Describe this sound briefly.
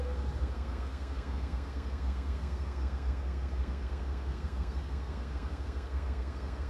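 Amtrak GE Genesis diesel locomotive idling with the train stopped, a steady low drone with faint even tones above it.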